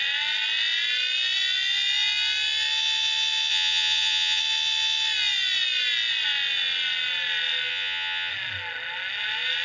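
Opened hard drive's spindle motor whining: the whine rises as the platter spins up, holds steady for a few seconds, then falls as it spins down and rises again just before the end, the drive starting over. The drive's read head is damaged, with part of it dangling.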